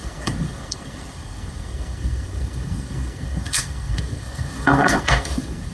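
Clear acrylic stamp block handled on a craft desk while a sentiment is stamped on cardstock: faint handling, one sharp click a little before the middle, then a few louder knocks and clacks near the end as the block is set down.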